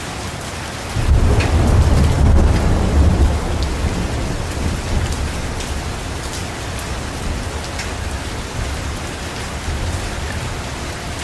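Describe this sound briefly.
Steady rain hissing and pattering.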